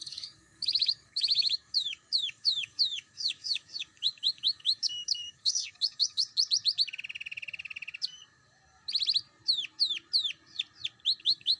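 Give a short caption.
Domestic canary singing in the rolling ngeriwik style: phrases of rapid, repeated high falling notes that speed up into fast trills.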